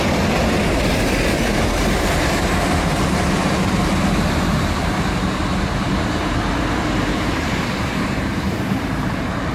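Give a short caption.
A fire-brigade truck driving past.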